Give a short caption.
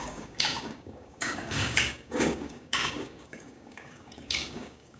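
Close-miked eating sounds of a man eating rice and curry with his hand: irregular wet chewing and lip smacks.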